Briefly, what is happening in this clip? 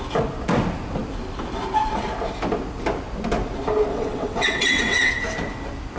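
Tubing being pushed through the inside of a Cessna 172's aluminium wing, scraping and squeaking against the structure in irregular spells.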